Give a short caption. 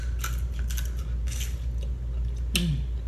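Close-up eating sounds: irregular crisp clicks and crackles as a boiled shrimp is bitten, peeled and chewed, over a steady low hum.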